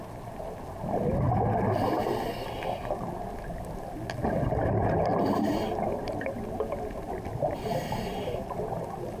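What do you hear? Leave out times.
A scuba diver breathing through a regulator, recorded underwater.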